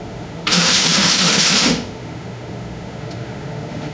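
Rubik's Cube solving robot's stepper motors turning the cube faces through a solve: a loud, dense rapid rattle of clicks that starts under a second in and lasts just over a second.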